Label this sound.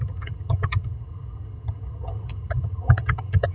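keyboard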